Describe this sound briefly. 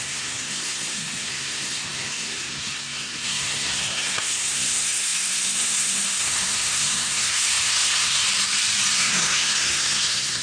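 N-gauge model trains running on sectional track: a steady high-pitched rushing hiss of small wheels on the rails and the running motors, swelling and fading as trains pass close and move away, with a few faint clicks.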